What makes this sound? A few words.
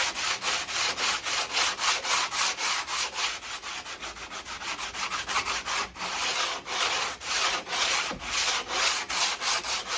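sandpaper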